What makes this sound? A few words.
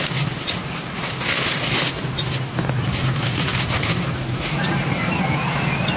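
rustling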